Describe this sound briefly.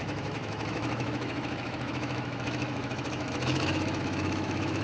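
Turbocharged diesel engines of pro stock pulling tractors running at low throttle at the sled.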